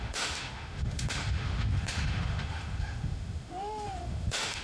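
Over-and-under shotguns firing at clay targets in Olympic trap: sharp single shots, two about a second apart near the start, another around two seconds in, and the loudest near the end. A brief voice call comes just before the last shot.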